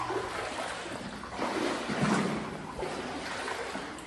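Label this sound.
wading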